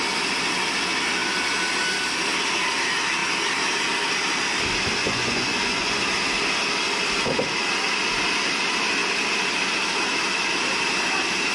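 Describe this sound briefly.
Large vertical band sawmill running steadily with a whine over a noisy hiss as a big log is fed through the blade and sawn lengthwise into a slab.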